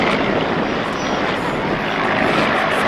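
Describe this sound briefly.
Piston engines of several World War II propeller fighters flying overhead in a mock dogfight.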